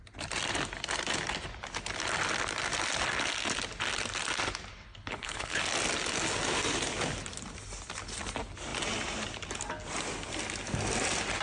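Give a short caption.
Clear plastic bag crinkling as hands unwrap a coiled leather belt, in several bursts with short pauses.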